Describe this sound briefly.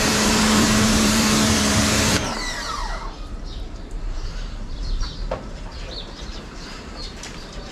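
Ingco 1400W electric pressure washer running and spraying water: a loud steady hiss with a motor hum.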